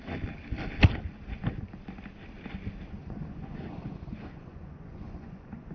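Wind buffeting the microphone in a steady low rumble, with a few knocks from handling gear in the first two seconds, the loudest about a second in.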